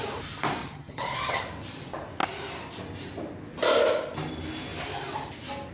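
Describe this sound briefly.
Corded power drill driving screws into metal drywall studs and tracks in short runs.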